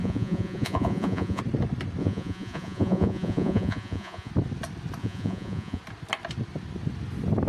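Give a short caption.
Uneven rumbling noise on a handheld phone's microphone, rising and falling in loudness, with a few sharp light clicks scattered through it.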